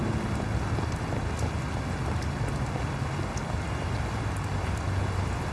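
Steady rain falling on pavement, with a few scattered drips.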